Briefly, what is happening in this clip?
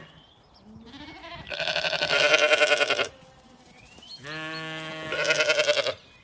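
Zwartbles sheep bleating.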